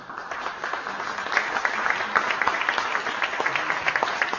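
Audience applauding, a dense patter of many hands clapping that builds over the first second.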